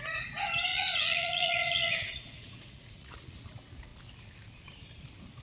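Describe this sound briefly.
Birds calling.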